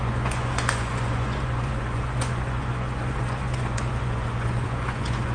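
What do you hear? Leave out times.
Sheet of paper being folded and creased by hand, heard as a few faint crackles over a steady low hum.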